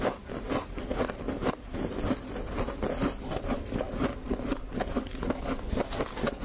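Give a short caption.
Close-miked chewing of soft, snow-like frost: many crisp crunches and squeaky grinding in quick, uneven succession.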